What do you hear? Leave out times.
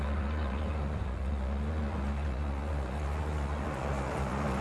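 A vehicle engine idling steadily, an even low hum with no change in speed.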